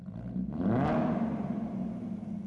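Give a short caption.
The exhaust of a 2015 Ford Mustang V6 (3.7-litre) with its muffler deleted, revved at standstill: three quick throttle blips.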